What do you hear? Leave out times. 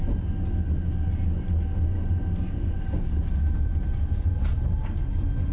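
Cabin sound of an Alstom Citadis Dualis tram-train running along the line: a steady low rumble of wheels on rail, with a constant faint whine over it and occasional light clicks.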